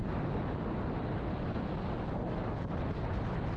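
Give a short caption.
Freefall wind rushing across a skydiver's camera microphone: a loud, steady roar of wind noise.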